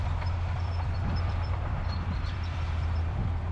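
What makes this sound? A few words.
diesel engine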